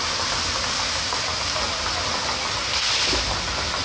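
Water jets of a large fountain hissing and splashing steadily into its pool, with a brief louder whoosh of spray about three seconds in.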